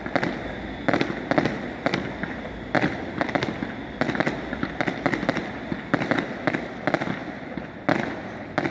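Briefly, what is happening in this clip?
Aerial fireworks bursting in quick succession: a dense, unbroken run of bangs and crackles.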